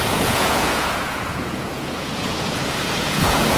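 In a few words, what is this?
waves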